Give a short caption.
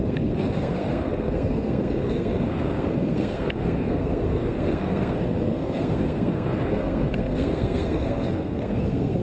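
Wind rushing over the camera's microphone as the skier runs fast down the piste.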